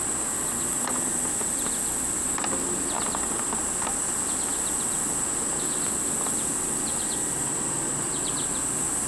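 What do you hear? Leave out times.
Insects trilling steadily at a high pitch, with a dozen or so short sharp clicks scattered through.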